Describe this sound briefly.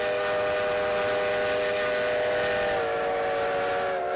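Chime steam whistle of narrow-gauge steam locomotive No. 488 blowing long blasts, with two short breaks and a brief pitch wobble.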